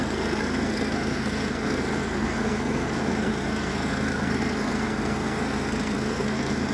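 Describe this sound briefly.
Early-1980s John Deere 316 lawn tractor's engine running steadily under way across grass.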